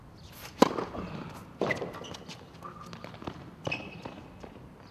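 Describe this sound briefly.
Tennis ball being hit by rackets and bouncing on a hard court during a rally.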